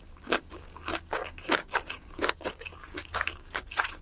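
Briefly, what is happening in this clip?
Close-miked chewing and crunching of Korean bunsik food, with many quick wet mouth clicks.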